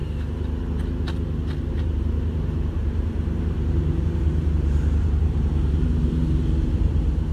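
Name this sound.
rumble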